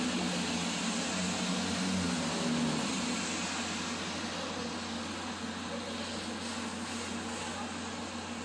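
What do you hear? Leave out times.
Megabus coach running as it pulls away.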